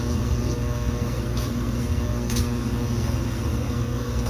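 Steady low hum from a kitchen appliance or fan, with a few faint light clicks spread through.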